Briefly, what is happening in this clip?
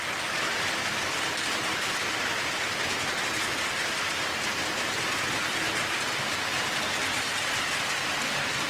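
HO scale model freight cars rolling past on the track: a steady, hissing clatter of small wheels on rail.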